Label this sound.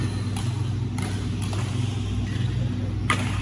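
badminton racket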